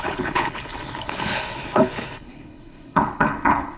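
Outdoor scuffing and movement, a single sharp thump about two seconds in, then, in a quiet room, three quick knocks on a door.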